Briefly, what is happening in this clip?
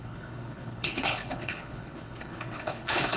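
Short, scattered scrapes of a small object and hand pushing crumbs across a kitchen countertop.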